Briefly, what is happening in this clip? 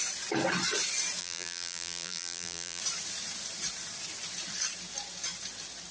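Potato strips frying in hot oil in a metal pan, a steady high sizzle that grows slightly quieter, while a steel spatula turning them scrapes and clicks against the pan at irregular intervals.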